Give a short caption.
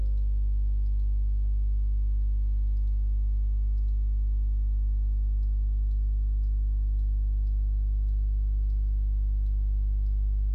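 Steady low electrical mains hum picked up by the recording microphone, the loudest sound throughout, with faint computer mouse and keyboard clicks now and then.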